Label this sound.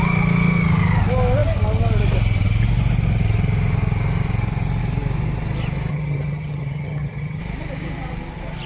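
engine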